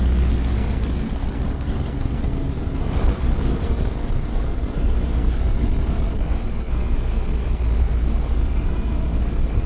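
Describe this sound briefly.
Open-cockpit biplane's engine and propeller running hard with heavy wind rush, heard from inside the cockpit during aerobatic flight.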